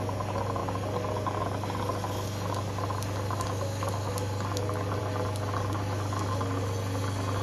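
Dental suction tube drawing fluid from the mouth: a steady low hum with a bubbling hiss, and a few faint clicks.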